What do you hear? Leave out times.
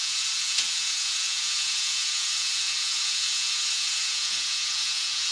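Modified LEGO Technic 42055 bucket wheel excavator running on its Power Functions XL motor, its plastic gears giving a steady, hiss-like mechanical noise.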